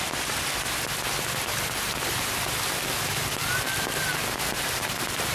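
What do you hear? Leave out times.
Steady rain falling on forest foliage, with many distinct drops pattering throughout. A few brief chirps rise and fall over it now and then.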